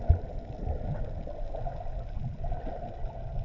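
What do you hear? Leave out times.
Seawater sloshing and gurgling against a GoPro's waterproof housing at the surface and under water.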